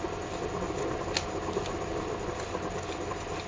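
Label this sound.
pepper mill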